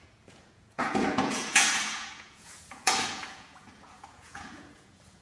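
A paint roller on an extension pole being dipped and worked in a metal pail of floor coating: two loud noisy bouts, each starting suddenly and fading over a second or so, then a short knock near the end.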